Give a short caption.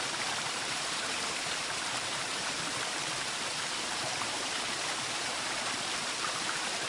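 Waterfall cascading into a pool: a steady, even rush of falling water, heavier in the high pitches than the low, with no breaks or changes.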